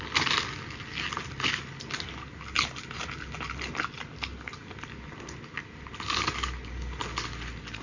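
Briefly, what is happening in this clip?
A Pembroke Welsh corgi biting and chewing raw cabbage leaves: irregular crisp crunches that come in clusters, with some crinkling of the leaves.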